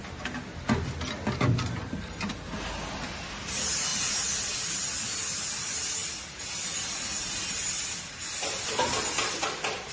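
Double-chamber mild-steel pulverizer: a few knocks and clicks at its chamber door, then about four seconds in the machine starts up at high speed with a loud, steady rushing hiss that dips briefly twice.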